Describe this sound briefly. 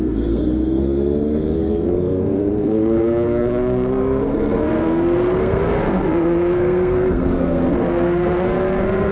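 Kawasaki Z900's inline-four heard from the rider's seat.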